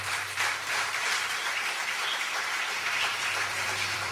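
Audience applauding, a steady even clapping throughout, with a steady low hum underneath.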